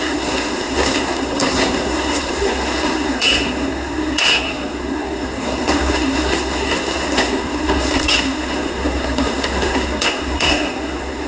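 A steel spoon stirring and scraping thick masala in a stainless steel pot, with a few sharp metal clinks of the spoon against the pot, the loudest about four seconds in.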